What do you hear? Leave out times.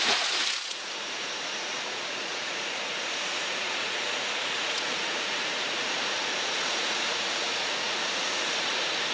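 Water splashing and lapping.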